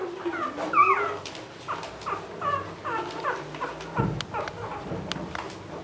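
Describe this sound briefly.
A litter of young beagle puppies whimpering and squeaking in many short, high calls that bend in pitch, scattered throughout, while they nurse from their mother. A few sharp clicks are mixed in.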